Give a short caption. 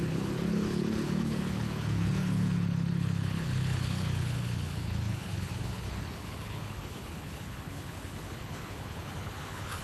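Road traffic beside a congested multi-lane road.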